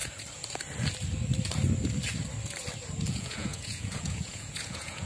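Footsteps walking on a loose gravel road, a steady series of light crunching steps over a low rumble.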